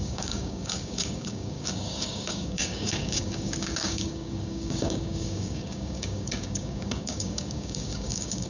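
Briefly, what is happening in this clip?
Small screwdriver and loose metal parts clicking and tapping against a laptop motherboard as the heatsink screws are undone and the heatsink is lifted off.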